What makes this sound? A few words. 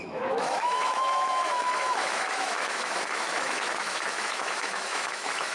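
crowd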